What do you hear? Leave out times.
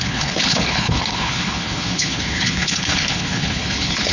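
Shopping bags and purchases being handled and loaded into the back of a car: scattered knocks, clicks and light clatter.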